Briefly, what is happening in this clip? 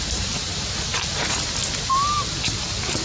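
Dry leaf litter rustling and crackling as a baby macaque shifts and handles leafy stems, with a few soft rustles early on giving way to scattered sharp crackles.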